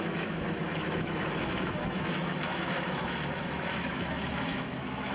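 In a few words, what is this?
propeller aircraft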